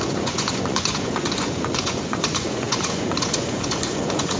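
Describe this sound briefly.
A Marwari horse's hooves clip-clopping on a road in a quick, regular beat, over a steady low rumble.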